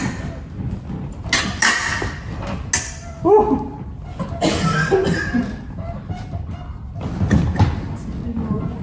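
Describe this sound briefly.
Steel épée blades clashing and scraping against each other in irregular runs of sharp metallic clinks.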